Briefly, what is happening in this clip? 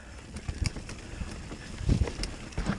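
Mountain bike running down a rough dirt trail: steady chain and frame rattle with the rear hub ratchet clicking.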